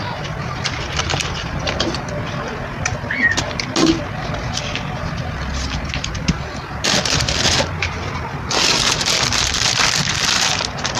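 Sheets of construction paper being handled, rustling and sliding, with a sharp knock about three and a half seconds in and louder bursts of paper rustling in the second half.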